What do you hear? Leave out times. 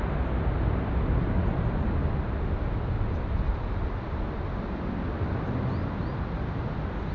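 Jet engines of a Boeing 787-9, its twin Rolls-Royce Trent 1000s at takeoff power as the airliner climbs away.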